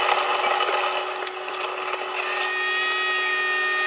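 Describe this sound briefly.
Keurig K-Duo Plus single-serve coffee maker running a brew cycle, played sped up: a steady, high-pitched machine whine with several held tones as coffee streams into the mug.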